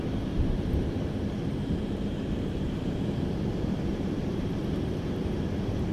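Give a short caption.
Steady engine and road drone heard from inside a moving vehicle's cabin, a low rumble with a constant hum.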